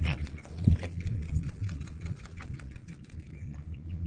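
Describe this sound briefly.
Stones clicking together as a loose stone is lifted and handled among pebbles, with a steady low rumble underneath.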